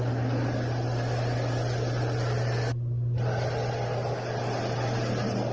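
Dyson cordless stick vacuum running steadily with a small brush tool on a hard floor, over a steady low hum. Its rushing sound drops out briefly about three seconds in.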